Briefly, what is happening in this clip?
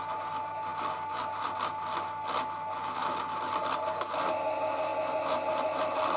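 Toy Miele W1 washing machine's small electric motor turning the drum in a wash, a steady whine over a buzzing rattle as the machine vibrates.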